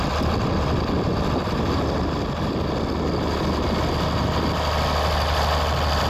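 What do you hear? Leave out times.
1967 Oliver 1850 diesel tractor engine running steadily under load while it pulls an 18-foot IH Vibrashank harrow through tilled soil: a loud, unbroken low drone.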